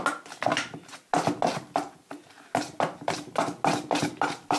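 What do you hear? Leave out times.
Thin plaster being stirred in a metal mixing bowl.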